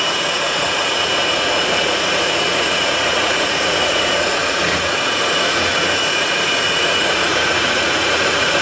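Electric hand mixer running steadily, its twin beaters whisking eggs and sugar in a plastic bowl: an even motor whir with a thin high whine.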